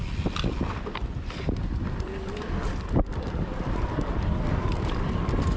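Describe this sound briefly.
Wind rushing over the camera microphone as a mountain bike rolls fast down a dirt singletrack, with steady tyre rumble and occasional sharp knocks and rattles from the bike over bumps.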